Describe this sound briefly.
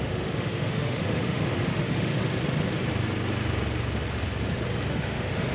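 Side-by-side UTV engine running steadily under way, with tyre and trail noise over rough gravel, heard from inside the open cab.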